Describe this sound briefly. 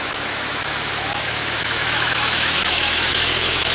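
Busy street ambience: a steady wash of distant crowd chatter and traffic.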